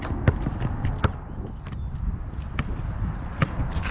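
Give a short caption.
A basketball being dribbled on an outdoor asphalt court.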